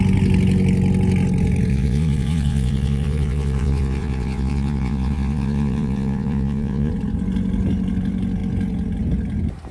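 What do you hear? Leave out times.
A car engine idling loudly and steadily.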